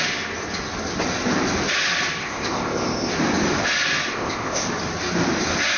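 Vertical form-fill-seal bagging machine running, a steady mechanical clatter that swells in a repeating cycle about every two seconds, one cycle per bag formed, filled and sealed.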